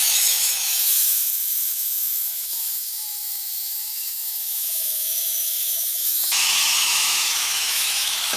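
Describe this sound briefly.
Rusty steel cleaver blade being sanded and scoured: harsh abrasive scraping on the metal.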